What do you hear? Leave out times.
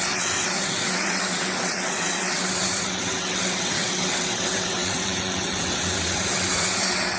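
Pressure washer blasting a jet of water against a large rubber tyre, its motor and pump running with a steady hum under the hiss of the spray.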